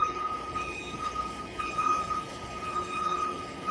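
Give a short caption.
Boom lift's motion alarm beeping on and off continuously as the lift is driven, a high repeating beep over a background hum.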